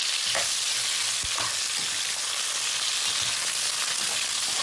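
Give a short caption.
Cubed potatoes and carrot slices sizzling steadily as they fry in hot oil in a wok, with a metal spoon knocking and scraping against the pan a few times as they are stirred.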